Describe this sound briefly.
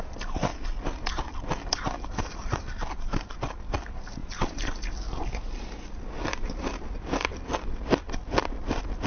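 Close-miked crunching of crumbly purple frozen ice as it is bitten and chewed: a dense, continuous run of crisp cracks and crackles.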